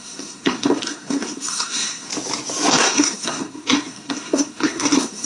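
Hard plastic parts of a steam vaporizer clicking and knocking as its red top cap is handled and pressed back down onto the white base, with one sharper click about two and a half seconds in.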